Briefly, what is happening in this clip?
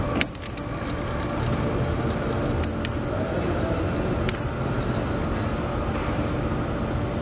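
Hydraulic test bench for an HKU50 steering unit running with a steady machine noise.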